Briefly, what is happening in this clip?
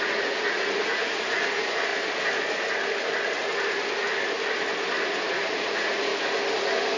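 Lionel O gauge model trains running on three-rail tubular track: a steady, even rumble of metal wheels on the rails and the whir of the locomotive motors, with no break.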